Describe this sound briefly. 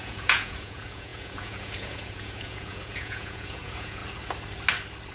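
Eggs cracked one at a time on the rim of a glass bowl and dropped in.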